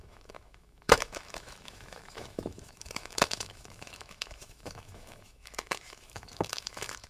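Hard blocks of Xtraining gym chalk, dusted with glitter, being crushed and snapped between the fingers: sharp dry cracks with crumbly crunching in between. The loudest snap comes about a second in, another comes a couple of seconds later, and a few more crunches come near the end.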